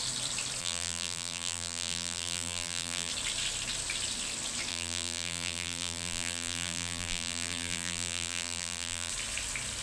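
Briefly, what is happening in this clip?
Spice-marinated fish pieces deep-frying in about a cup of hot oil in a kadhai, a steady sizzle with dense crackling as the pieces go in one by one.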